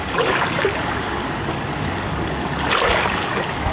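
Loch water lapping and splashing against a dock: a steady wash with two splashes, one about half a second in and a louder one about three seconds in.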